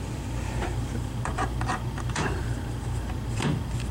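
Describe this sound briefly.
Scattered light clicks and taps of a precision screwdriver and tiny screws on a MacBook Air's bottom lid as its screws are taken out one by one.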